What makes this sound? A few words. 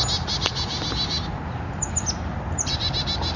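songbird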